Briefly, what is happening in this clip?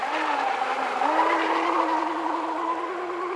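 Brushless electric motor of a stock Aquacraft UL-1 RC speedboat whining at high throttle.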